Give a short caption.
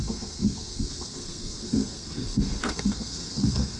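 Irregular knocks and bumps against a plastic kayak hull, with a few sharp clicks, as fishing tackle is handled in the boat, over a steady hiss.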